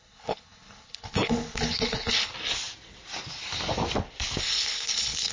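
Hardcover picture book being handled and lowered: rustling pages and light knocks and taps, starting about one and a half seconds in after near silence.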